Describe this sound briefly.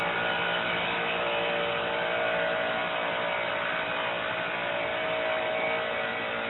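Aircraft engine and its propeller, mounted on the tray of a ute, running under throttle.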